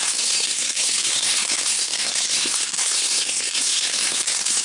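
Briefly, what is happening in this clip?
Beetle sound: a dense, continuous high crackle of rapid fine clicks.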